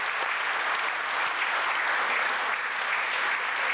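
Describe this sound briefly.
Concert audience applauding, cutting in abruptly at full strength as a dense, even clatter of many hands.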